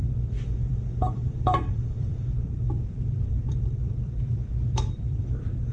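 A handful of sharp metallic clinks and knocks from an intake manifold and its bolts being handled while it is fitted onto a small-block Chevy V8. A steady low hum runs underneath.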